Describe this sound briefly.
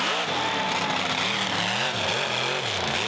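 Big Guns 2100-horsepower mega truck's engine under full throttle, revving up and down repeatedly, its pitch climbing and dropping several times as the big tires spin through the dirt.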